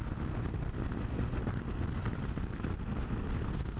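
Motorcycle being ridden at steady speed, its engine running under a heavy, even rumble of wind and road noise on the rider's microphone.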